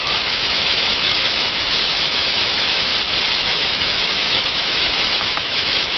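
Steady high hiss at an even level, with two faint clicks about five and a half seconds in.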